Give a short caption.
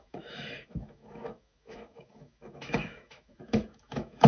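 Laptop box packaging being opened by hand with scissors: scattered clicks and knocks with a few short scratchy noises.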